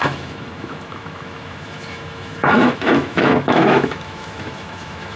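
A gloved hand rubbing grapeseed oil into a raw eye of round beef roast on a wooden cutting board. There is a light knock about a third of half a second in, then a quick run of about four loud rubbing strokes against the meat and board around the middle.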